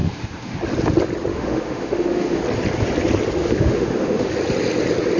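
Lake freighter's horn sounding a long, steady salute blast that starts about half a second in, with wind buffeting the microphone.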